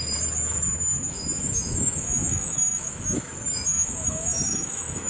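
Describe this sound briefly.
Tow truck engine running as the truck moves off with a towed vehicle.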